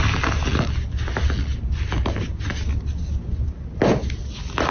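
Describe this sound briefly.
Chalky blocks being crushed and crumbled, a run of dry crunches, crackles and sharp snaps.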